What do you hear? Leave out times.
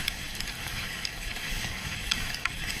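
Skis running down chopped-up off-piste snow, with a steady hiss and irregular sharp clicks and knocks.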